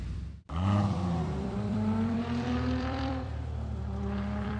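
Ferrari F430's V8 engine pulling away in a low gear. Its pitch rises for about two and a half seconds, then holds steady. The engine starts just under a second in.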